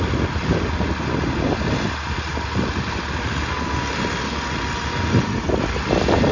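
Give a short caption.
Liugong B160C crawler bulldozer's diesel engine running steadily under load as it pushes a heap of soil, with a constant low rumble and an irregular clatter of small knocks.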